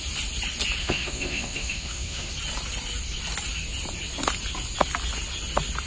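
Footsteps and rustling through dry grass and leafy plants, with a few sharp clicks, over a steady chorus of night insects.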